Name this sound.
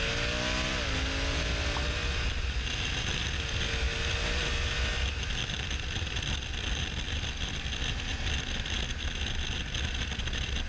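motorcycle engine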